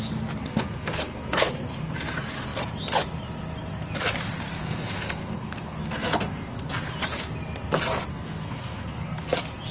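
Trowel spreading wet mortar wash over brick: a series of short, irregular scraping swishes, one per stroke, over a steady low hum.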